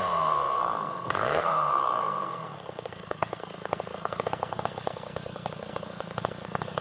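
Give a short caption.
Stihl 070 two-stroke chainsaw ripping lengthwise along a squared log.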